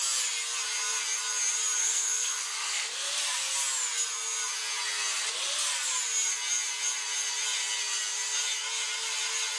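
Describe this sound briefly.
Metabo 1700-watt angle grinder switched on and grinding a weld seam flat on steel plate with a Klingspor SMT 324 domed grit-40 flap disc.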